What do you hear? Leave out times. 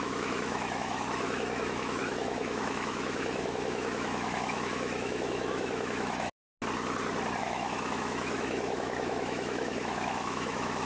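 Boat engine running steadily under the rush of churned water in the wake.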